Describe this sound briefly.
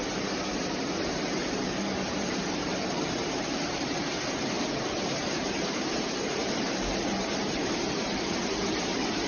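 Steady hiss with a faint low hum underneath, even and unchanging throughout.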